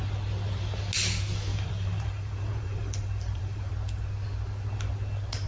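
Dog nail clippers cutting through a Labradoodle's toenail: one sharp snip about a second in, then a few fainter clicks as the clippers are repositioned, over a low steady hum.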